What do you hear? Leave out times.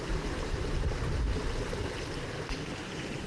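Steady rush of whitewater in a rain-swollen creek below a waterfall, with a few brief knocks.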